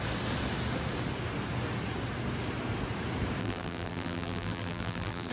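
Steady hiss of water spraying, an even rushing noise with no pitch.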